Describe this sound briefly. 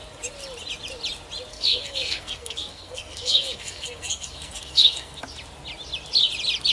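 A foraging covey of quail calling.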